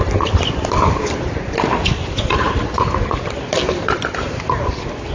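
Pickleball paddles striking the hollow plastic ball: about a dozen sharp pops at irregular intervals, from play on this and neighbouring courts.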